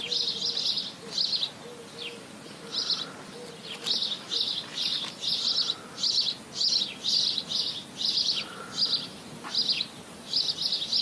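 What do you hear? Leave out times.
Small bird chirping over and over.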